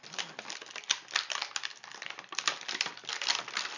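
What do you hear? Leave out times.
Plastic action-figure packaging crackling and clicking as a small accessory is worked free of its tray: a dense, irregular run of rapid clicks and crinkles.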